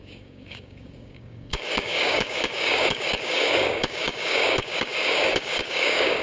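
Glock 17 9mm pistol firing a rapid string of about fifteen shots, roughly three or four a second, starting about one and a half seconds in, the reports ringing on between shots and dying away after the last one.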